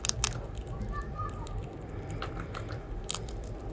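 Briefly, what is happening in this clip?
Pet rat chewing and crunching a cheese snack: quick sharp crunches in irregular bursts, with short pauses between mouthfuls.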